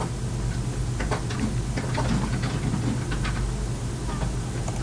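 Scattered light clicks of a computer mouse, a few at irregular intervals, over a steady low electrical hum.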